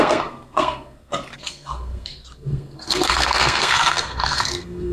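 Crisp crunching and crackling as a crunchy stick snack is bitten and chewed close to the microphone: short crunches early on, scattered small clicks, then a longer dense stretch of crackling in the second half.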